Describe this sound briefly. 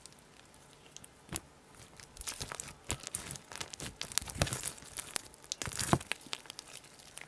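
Slime being squished and stretched by hand close to the microphone: irregular sticky crackles and pops that come in clusters.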